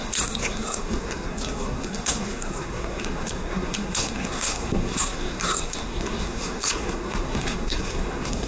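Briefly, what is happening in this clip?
Close-miked eating sounds: chewing, with irregular sharp crunches from bites of fried papad. Fingers squish as they mix soaked rice on steel plates.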